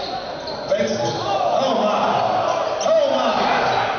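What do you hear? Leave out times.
Live basketball game sound in a gym: a crowd of voices and shouts, with a few sharp knocks of the ball bouncing on the hardwood court.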